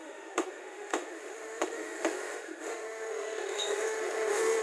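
Knife chopping boiled pork intestine on a plastic cutting board, four sharp chops in the first half. From about three seconds in, a passing motor vehicle's engine hum rises, loudest near the end.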